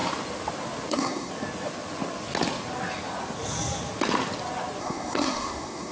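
Tennis rally: a racket striking the ball five times, sharp single cracks about one to one and a half seconds apart, over a faint background hum.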